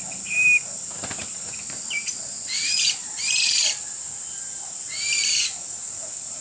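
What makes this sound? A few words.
magpie-robin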